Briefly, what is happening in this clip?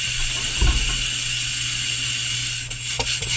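A few faint clicks.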